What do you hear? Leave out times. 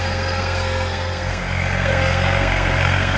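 John Deere tractor engine running steadily while back-dragging dirt with a box blade: a low hum with a constant whine above it.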